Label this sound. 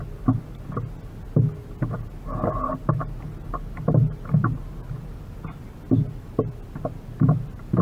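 water lapping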